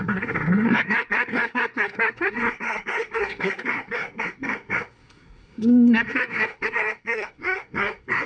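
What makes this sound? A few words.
duck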